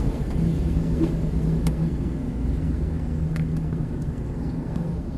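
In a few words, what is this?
car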